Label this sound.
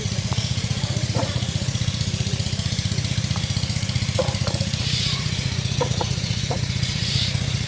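engine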